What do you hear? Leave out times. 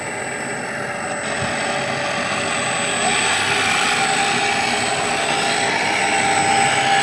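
A radio-controlled model ship's motor whines steadily, its pitch shifting in steps several times.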